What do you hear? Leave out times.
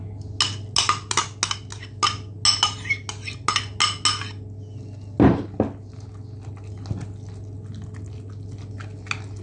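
A fork clicking and knocking against a bowl while mixing minced meat with egg and bread, in quick clusters of clicks with a few louder knocks.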